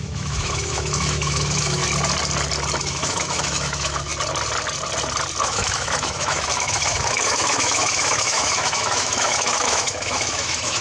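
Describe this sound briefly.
Plastic toy construction trucks scraping and crunching over sand and gravel.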